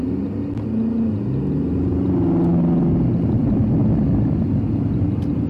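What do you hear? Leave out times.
Car interior noise while driving: a loud engine hum and road rumble heard from inside the cabin. The engine note shifts up and down in pitch as the car drives on.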